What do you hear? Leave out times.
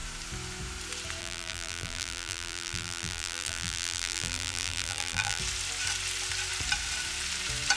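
Potatoes and chicken sizzling in a hot pan as they are stirred, a steady sizzle that grows a little louder.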